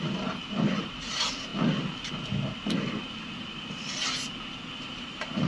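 A spoon stirring thick boiling glutinous-rice porridge in a metal pot, with irregular dull knocks and soft scrapes against the pot, over a faint steady high-pitched hum.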